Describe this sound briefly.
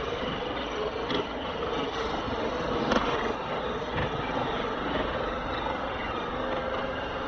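Electric motor and geartrain of an Axial Capra-based 1/10-scale RC crawler whining steadily at a low crawl over river gravel. A few sharp clicks of stones come from under the tyres, over a steady rush of noise from the river.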